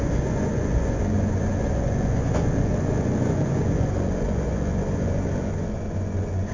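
Mercedes-Benz Citaro Facelift city bus standing with its engine idling: a steady low rumble.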